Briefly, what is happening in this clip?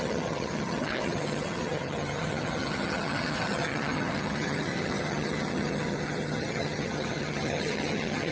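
Mitsubishi Canter dump truck's diesel engine running steadily as the truck drives off over rough, muddy ground.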